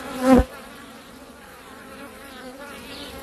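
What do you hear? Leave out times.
Honeybee workers buzzing steadily around a newly introduced virgin queen, a wavering hum throughout.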